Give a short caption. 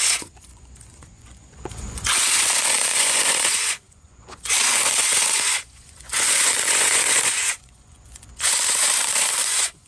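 GardenJoy 4-inch cordless handheld mini chainsaw, its battery-powered electric motor and chain buzzing as it cuts through a dried Christmas tree trunk about 3 inches thick. It runs in bursts on the trigger.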